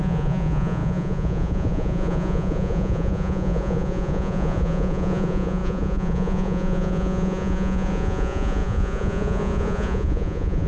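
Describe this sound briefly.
Mazda Miata race car's four-cylinder engine heard from inside the cockpit, pulling under throttle with its pitch climbing steadily.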